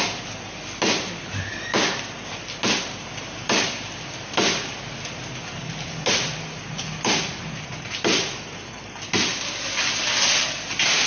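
Aruval billhook chopping into a mango tree branch: about a dozen sharp blows, roughly one a second, with a short pause near the middle. A hazier rustling noise rises between the blows about two-thirds of the way through.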